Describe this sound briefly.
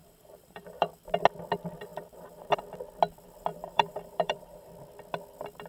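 Irregular sharp clicks and knocks on an underwater camera rig hanging on a tape measure, heard from inside the housing. Each knock rings briefly.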